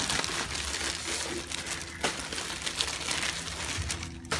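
Plastic shipping bags, a white poly mailer and the black bag inside it, crinkling and rustling irregularly as hands pull and work at them to get them open.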